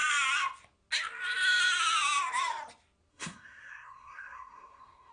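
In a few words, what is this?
cat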